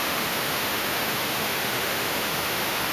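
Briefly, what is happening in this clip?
A steady, even hiss like static, with no rise, fall or rhythm in it.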